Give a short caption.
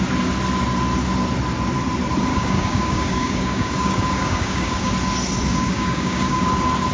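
P-3K2 Orion's four Allison T56 turboprop engines running on the ground: a steady drone with a constant high whine.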